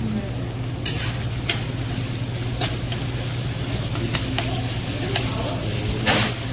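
Thin slices of beef sizzling in hot oil in a stainless steel skillet, while a metal spoon stirs the meat. The spoon clinks against the pan several times, and its longest and loudest scrape comes near the end.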